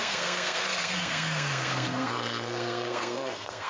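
A red Mini race car's engine running hard, its pitch dropping in several steps. About three and a half seconds in, the engine note gives way to the noise of the car crashing into a roadside barrier.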